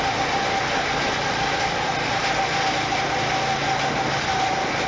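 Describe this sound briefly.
Go-kart engine running at speed, a loud, steady engine note with a high whine that holds without revving up or down.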